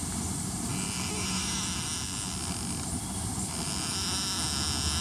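Newborn kittens squeaking faintly in thin, high, drawn-out cries that come and go, over a steady low background rumble, with one sharp click near the end.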